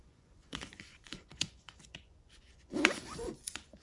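Books being handled on a shelf: light clicks and scrapes as books are tipped and slid, with a louder spell of scraping and rustling about three seconds in.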